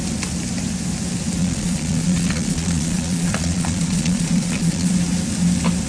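Steak and other meats frying on a steel flat-top griddle: a steady sizzle with scattered crackling pops of fat, over a steady low hum.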